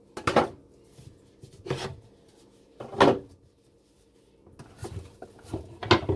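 Handling of a heavy wooden soap loaf mold on a table: about half a dozen short knocks and scrapes of wood, with quiet gaps between.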